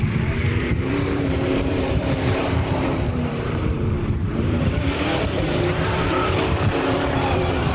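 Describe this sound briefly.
Formula off-road (torfæra) buggy's engine running hard under load on a hill climb, its pitch rising and falling with the throttle.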